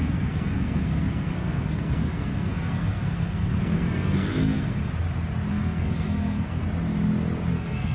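Road traffic: motor vehicle engines running, a steady low rumble.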